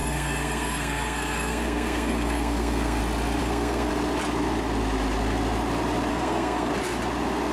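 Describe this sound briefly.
Wheeled mini excavator's diesel engine running steadily while it digs.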